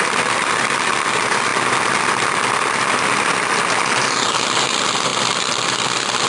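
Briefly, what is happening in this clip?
Drag race car engines idling loudly and steadily at the starting line.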